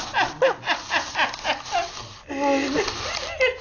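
People laughing: a long run of quick, repeated laughs, with one held voiced note about two and a half seconds in.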